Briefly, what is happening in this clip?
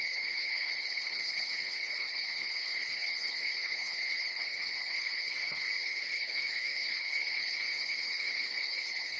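Steady high-pitched chorus of night insects, an unbroken shrill drone that holds even throughout.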